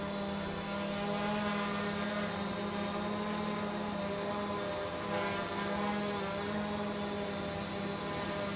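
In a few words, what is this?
quadcopter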